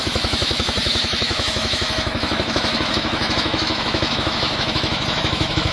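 Engine driving a large circular saw bench, running steadily with an even, fast pulse.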